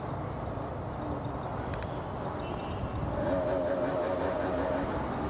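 Motorcycle riding at speed, wind rushing over the helmet-mounted microphone with the engine running underneath. About three seconds in, a wavering pitched sound joins.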